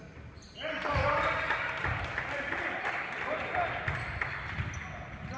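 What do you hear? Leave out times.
A basketball bouncing on a hardwood gym floor as players dribble up the court, with players' voices calling out, in a large echoing gym.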